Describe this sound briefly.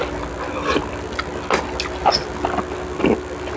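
Spoon and fork clinking and scraping against a bowl while eating, in scattered knocks.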